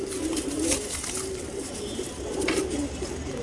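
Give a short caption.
Several domestic pigeons cooing, their low, wavering coos overlapping one another.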